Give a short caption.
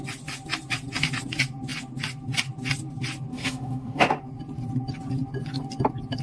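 Hand-twisted black pepper mill grinding.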